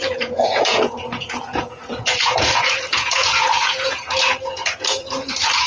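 Wet chewing and lip-smacking of a person eating by hand close to the microphone, in irregular bursts of crackles and clicks, over a faint steady hum.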